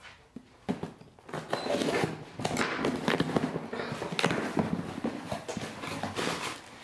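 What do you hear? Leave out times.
A cardboard shipping box being torn open by hand: flaps ripped apart and packaging rustling.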